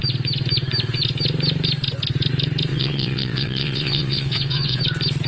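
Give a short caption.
Ciblek (prinia) lure call.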